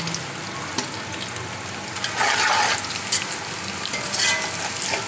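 Browned onions and red chilli powder sizzling in hot ghee in an aluminium pot while a steel slotted spoon stirs them. The sizzle swells briefly a little past the middle, with a few light clicks along the way.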